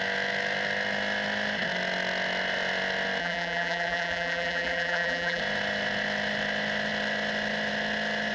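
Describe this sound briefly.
Formula 3 race car's engine heard from on board at high revs.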